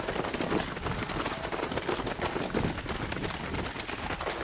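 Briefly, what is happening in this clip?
Wind buffeting a small action-camera microphone carried by a runner mid-race: a steady, rumbling rush of noise with no speech.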